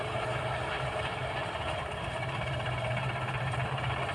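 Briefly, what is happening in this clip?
New Holland 8060 combine harvester running with a steady hum as it harvests rice.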